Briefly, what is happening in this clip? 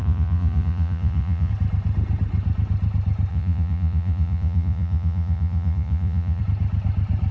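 Suzuki Boulevard M109R's 1783 cc V-twin engine idling steadily, its exhaust note even and unchanging.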